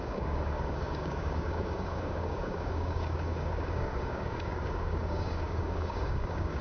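Shallow stream riffle rushing steadily over rocks, heard up close. It cuts off suddenly near the end, leaving a quieter low hum.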